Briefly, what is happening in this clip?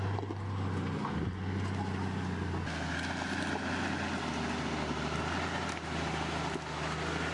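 Toyota Land Cruiser engine running steadily at low revs under load as the four-wheel drive crawls up a steep rocky track, with occasional sharp knocks.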